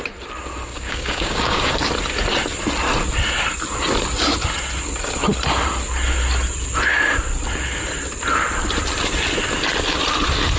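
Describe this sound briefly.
Mountain biker climbing a rocky trail: the rider's heavy breathing close to the microphone, with the tyres crunching over loose stones and the bike rattling in short knocks.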